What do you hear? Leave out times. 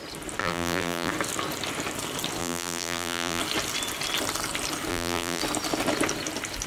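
Eggplant kebab patties sizzling and crackling as they shallow-fry in hot oil.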